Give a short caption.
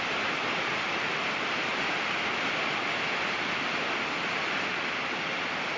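A large waterfall close up: a loud, steady rush of heavy falling water and spray.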